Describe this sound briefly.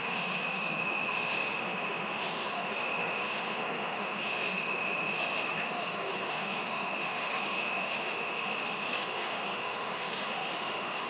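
Insects chirping steadily: a faint, continuous high trill.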